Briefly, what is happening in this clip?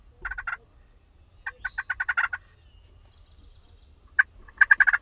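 Wild turkeys gobbling and turkey calls going back and forth in repeated short bursts.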